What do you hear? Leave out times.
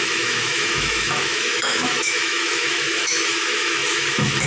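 An orange plastic spoon clicking and scraping against a ceramic bowl of noodles now and then, a dozen or so short clicks, over a steady background hum.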